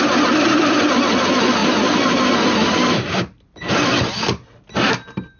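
Cordless drill running a 52 mm hole saw through a panel, cutting steadily, then stopping a little over two and a half seconds in. Two short bursts of the drill follow.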